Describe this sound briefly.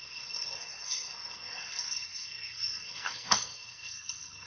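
Steady high-pitched insect trill, like crickets, running throughout.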